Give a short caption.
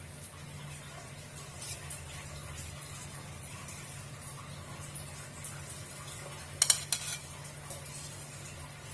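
A slotted metal spatula scraping and knocking against a wok as stir-fried shrimp is scooped out onto a plate.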